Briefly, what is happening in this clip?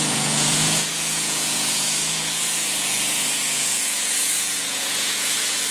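Altered-farm John Deere pulling tractor's diesel engine running flat out as it drags a weight-transfer sled down the track: a steady, high-revving drone under a loud hissing rush.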